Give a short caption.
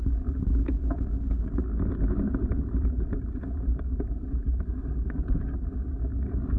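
Wind buffeting a moving camera's microphone.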